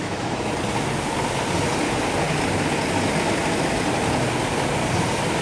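Steady rushing hiss of water falling in a curtain from the 24-foot Jeep Waterfall, a valve-controlled rain display, into its trough, with the low din of a crowded exhibition hall beneath it.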